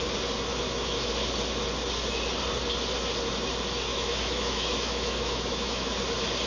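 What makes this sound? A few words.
water tap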